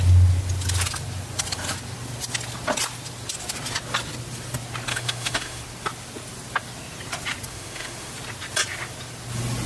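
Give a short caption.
Scattered light clicks and taps as hands handle a steel karambit blade.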